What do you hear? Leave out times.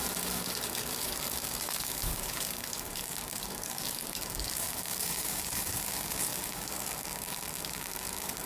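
Pork-belly and scallion skewers sizzling over charcoal on a small grill.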